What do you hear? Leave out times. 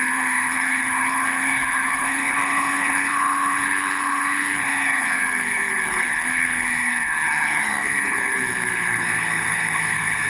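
Sport motorcycle engine running hard on a race track, heard from an onboard camera, with wind rush.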